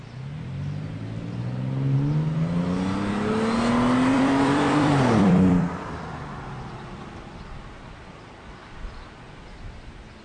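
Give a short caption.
Toyota 4Runner's 4.0-litre V6 through a Borla S-Type stainless cat-back exhaust, accelerating past.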